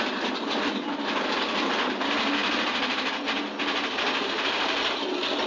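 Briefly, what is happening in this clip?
Big Thunder Mountain Railroad mine-train roller coaster climbing a lift hill, heard from a seat on the train: a loud, rapid, continuous clatter of the lift chain and the anti-rollback ratchet under the cars.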